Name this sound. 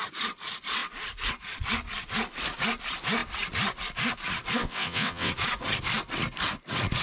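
hand saw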